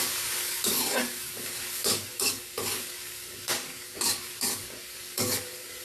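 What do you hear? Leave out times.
Metal spatula scraping and clinking against an aluminium wok as chicken pieces and tomatoes are stirred over the flame, with a steady frying sizzle underneath.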